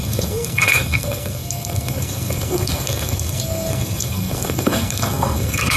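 Food sizzling in a pan: a steady crackling hiss, with two sharp clicks, one about a second in and one near the end.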